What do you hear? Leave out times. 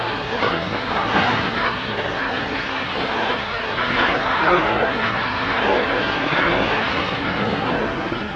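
Jet engines of a Boeing 737-800 landing and rolling out on the runway.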